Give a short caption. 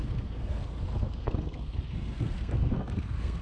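Wind buffeting the microphone on a small fishing boat at sea: a steady low rumble.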